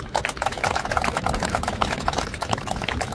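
Applause: many people clapping at once, a dense patter that is thickest in the middle and thins out near the end.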